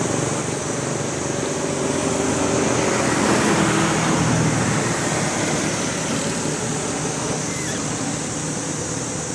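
Steady outdoor background noise with a constant high hiss. It grows louder for a couple of seconds around the middle, then eases off again.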